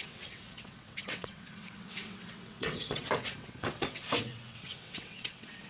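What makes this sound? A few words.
hand tools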